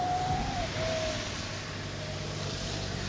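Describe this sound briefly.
Road traffic on a wet road.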